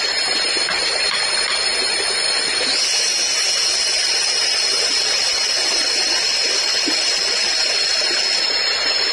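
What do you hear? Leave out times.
Tropical forest ambience.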